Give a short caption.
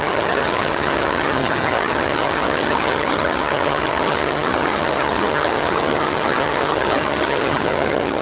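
Small mountain stream running over rocks in a shallow riffle: a steady, unbroken rush of water.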